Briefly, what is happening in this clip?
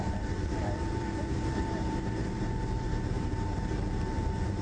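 Jet airliner's engines heard from inside the cabin while taxiing: a steady low rumble with a steady whine over it.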